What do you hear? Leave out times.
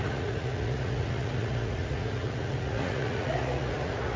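Steady low mechanical hum of aquarium equipment, unchanging throughout, with a faint haze of background noise above it.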